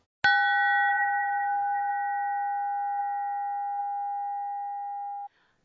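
A bell struck once, ringing with a clear, steady tone for about five seconds before it is cut off abruptly.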